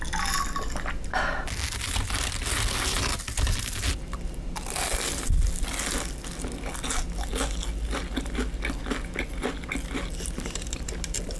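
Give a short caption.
Close-up crunching and chewing of deep-fried breaded sticks, crisp bites one after another.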